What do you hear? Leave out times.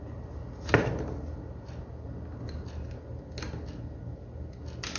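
Pliers and electrical wire handled on a wooden tabletop.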